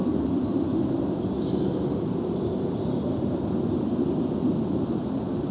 A beautiful spring morning, a gentle breeze blowing in the tops of the trees, with the early Brimstone butterflies making their way through the landscape. The Ravens are nesting nearby and one makes unusual calls from a tall fir. A Bumble bee investigates the microphone setup and passes on by....Sony M10 with small homemade Boundary array.